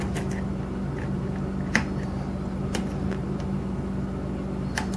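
A few scattered small clicks of a hook pick lifting pins in an ERA pin-tumbler lock cylinder held under tension, the loudest about two seconds in, over a steady low hum.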